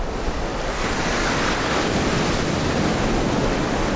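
Ocean surf breaking and washing up the beach, swelling about one and a half seconds in, with wind buffeting the microphone.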